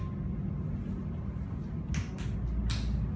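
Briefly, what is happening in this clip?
A towel rubbed over a foot during a massage, giving a few short cloth swishes, over a steady low background rumble.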